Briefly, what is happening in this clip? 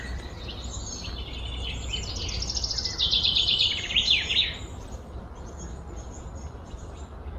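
Birds singing and calling.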